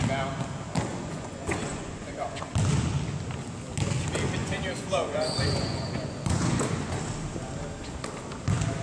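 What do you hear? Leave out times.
Basketballs bouncing on a hardwood gym floor, a run of irregular sharp thuds.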